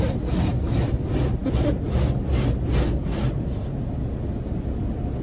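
Automatic car wash's rotating cloth brushes swishing rhythmically against the car, about three strokes a second, heard muffled from inside the cabin. They stop about three and a half seconds in, leaving a steady low rumble from the wash.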